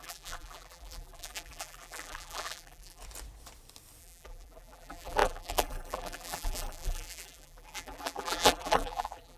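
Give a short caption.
Trading card packs and cardboard hobby boxes being handled: irregular crinkling of the packs' wrappers and tearing of box packaging, with several louder crackles and knocks as packs are pulled out and set down.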